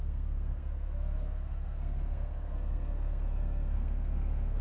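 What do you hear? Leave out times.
Caterpillar 3126 inline-six diesel in a 2001 Freightliner FL70 truck idling steadily.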